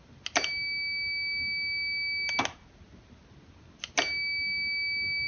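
Twice, a sharp relay click is followed by a steady, high-pitched multimeter continuity beep lasting about two seconds, which stops with another click. Each beep means the high-current relay's contacts have closed when switched on by the remote, and the click that ends it is the relay opening.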